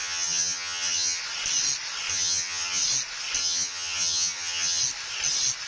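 Angle grinder with a wire wheel scrubbing forge scale off a steel kukri blade, a steady high rasping hiss that swells and dips about every two-thirds of a second.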